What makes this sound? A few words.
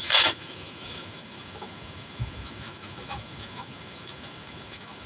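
pen handling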